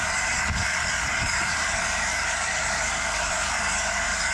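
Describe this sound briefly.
Steady hiss of steam with a low hum underneath from an LNER A4 Pacific steam locomotive standing in steam, holding level and unbroken throughout.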